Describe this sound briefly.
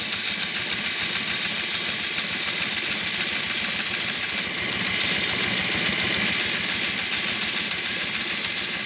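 Homemade wooden-framed bandsaw running steadily, its blade cutting a curved line through a wooden door-panel board.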